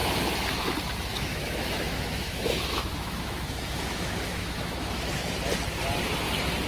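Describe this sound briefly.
Small waves breaking and washing up on a sandy beach, a steady surf sound with wind buffeting the microphone.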